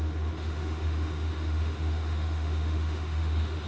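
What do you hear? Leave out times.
A steady low mechanical hum or rumble.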